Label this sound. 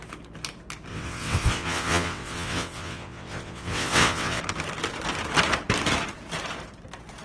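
rustling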